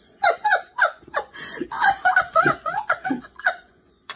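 A man and a woman laughing together in quick repeated bursts, breaking off briefly near the end.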